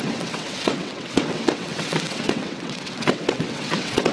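Aerial fireworks shells bursting one after another: about ten sharp bangs at irregular intervals, several in quick succession near the end, over a steady hiss.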